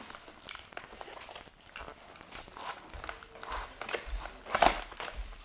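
Cardboard toy box with a plastic window being handled: scattered rustles, taps and crinkles of the packaging, with a louder crackle near the end.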